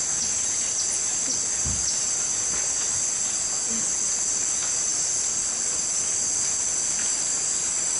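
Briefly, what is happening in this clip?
Steady, high-pitched chorus of rainforest insects, several droning tones held at once, with a few soft low thumps here and there.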